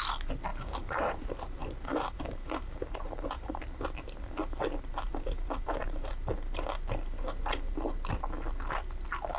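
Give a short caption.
Close-up eating sounds: a person biting and chewing crisp fried dessert, a steady run of small crunches and wet chewing clicks.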